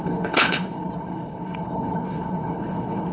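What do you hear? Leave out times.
Hands handling and peeling open leathery ball python eggshells: faint scattered clicks and rustles over a steady hum.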